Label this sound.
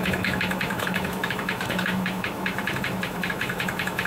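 computer keyboard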